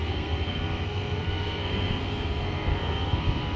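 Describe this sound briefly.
Piper PA-31T Cheyenne II's twin Pratt & Whitney PT6A turboprop engines running at low power while the aircraft taxis and lines up on the runway: a steady high turbine whine over a low hum.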